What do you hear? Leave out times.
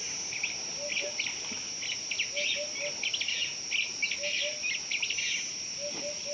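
Wild insects and birds.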